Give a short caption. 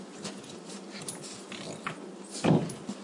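Boston Terrier puppy playing with a baseball bat toy on carpet.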